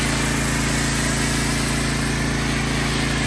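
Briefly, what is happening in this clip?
Pressure washer running steadily, powering a foam cannon that hisses as it sprays snow foam onto a car.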